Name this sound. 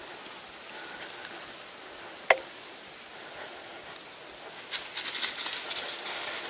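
rustling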